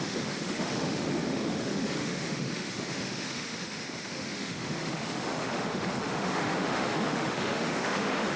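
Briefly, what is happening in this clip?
Wind rushing over the microphone mixed with skis scraping across packed, groomed snow while skiing downhill. It grows steadily louder as speed builds.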